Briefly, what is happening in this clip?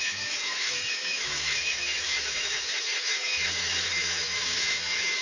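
Table saw ripping along a weathered, warped board held in a sliding sled, the blade cutting steadily through the wood for the whole pass.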